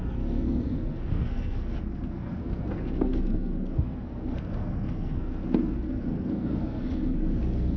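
Steady low rumble of a boat at sea, with wind buffeting the microphone and a few faint clicks.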